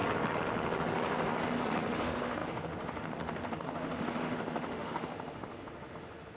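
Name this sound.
machine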